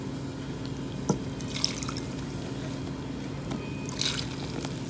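Hot melted jaggery-and-butter syrup being poured and scraped out of a pan onto coarse wheat flour: faint wet pouring and squishing, with a sharp click just over a second in, over a low steady hum.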